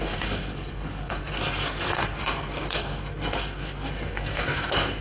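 A folded sheet model being handled and shaped into a cone by hand: irregular soft rustles and small clicks, with one sharper click about four and a half seconds in.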